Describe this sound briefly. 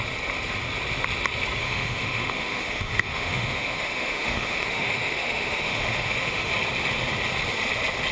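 Steady rush of wind and spray with the drone of the outboard engine of an RNLI D-class inflatable lifeboat running at about 21 knots through swell, with an RAF Sea King helicopter flying close alongside.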